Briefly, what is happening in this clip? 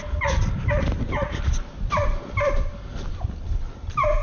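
Pack of hunting hounds giving tongue, short overlapping yelping barks from several dogs, while working the scent trail of a wild boar.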